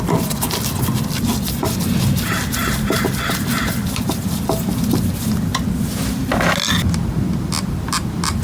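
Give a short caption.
Scattered clicks and knocks of a small ratchet and a screwdriver driving in the cylinder head screws of an oilless pancake air compressor, with a few louder metal clanks and a short run of rapid ratchet clicking.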